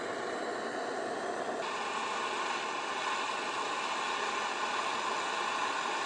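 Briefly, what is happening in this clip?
Gas blowtorch burning with a steady hiss.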